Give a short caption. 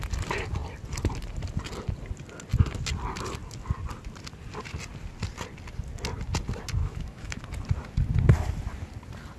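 Two golden retrievers play-wrestling: scattered scuffs and clicks of their paws on a gravel road, with a few short dog sounds in between.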